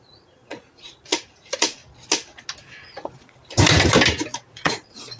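1990 Yamaha YZ490 single-cylinder two-stroke being kickstarted: a series of sharp clicks and knocks from the kickstart gear, then a loud half-second rush about four seconds in as it is kicked through and the engine turns over without firing. It turns over good but won't run, after sitting for a month.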